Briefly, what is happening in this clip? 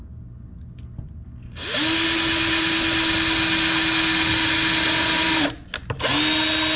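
Cordless drill whining at a steady pitch as it works into the wooden roof board of a bird feeder.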